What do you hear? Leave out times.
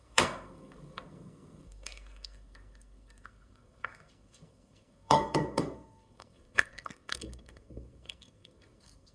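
Water poured from a stainless steel bowl into a black stone pot, with clinks and knocks of the metal bowl against the pot.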